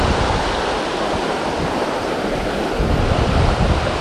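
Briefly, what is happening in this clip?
River water rushing steadily.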